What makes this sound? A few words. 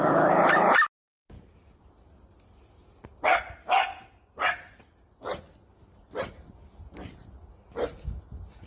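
dog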